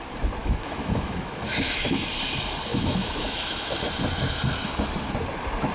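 Rumble and irregular low knocks of an inflatable boat rocking on the sea, with wind on the microphone. A steady hiss rises about one and a half seconds in and stops a little over a second before the end.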